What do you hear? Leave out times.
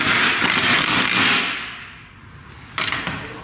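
Ratcheting wrench clicking in quick runs as it turns a nut on a bracket bolt.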